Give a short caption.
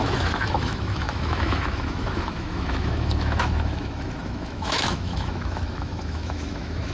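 A Hyundai Grand i10 hatchback drives slowly up a rocky dry riverbed track.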